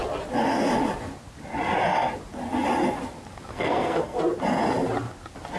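A person breathing heavily close to the microphone, with about six loud, noisy breaths spaced roughly a second apart.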